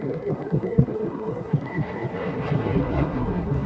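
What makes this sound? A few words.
mechanical clatter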